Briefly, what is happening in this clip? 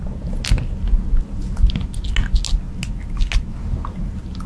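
A paint pen drawing close to the microphone on a clear sheet, making faint scratchy strokes and scattered light taps as lines and dots are added.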